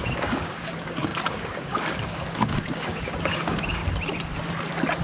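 Bass boat on the water with a steady low electric hum, and scattered light clicks and knocks of gear being handled on the deck.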